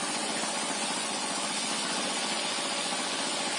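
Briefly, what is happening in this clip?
A homemade circular saw bench driven by a diesel engine, running steadily while its disc blade rips lengthwise through a large wooden beam.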